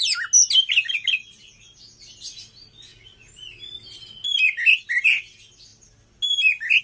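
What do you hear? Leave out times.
Oriental magpie-robin (kacer) singing.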